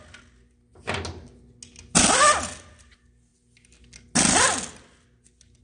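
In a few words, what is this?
pneumatic wrench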